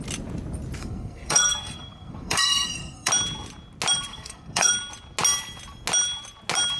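Steel targets being hit by a quick string of about nine shots. The first comes about one and a half seconds in, then one every two-thirds of a second or so, and each hit rings with a clear metallic tone.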